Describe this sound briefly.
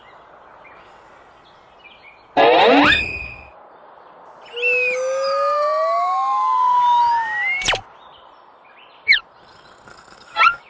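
Whistle-like tones.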